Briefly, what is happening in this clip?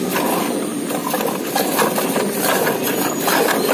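Milk squirting in quick jets into a steel pail as a cow is milked by hand.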